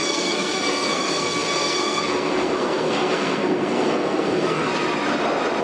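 Kara circular sawmill line running steadily: a constant machinery din with several high, steady whining tones.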